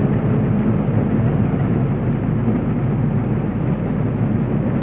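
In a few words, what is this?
escalator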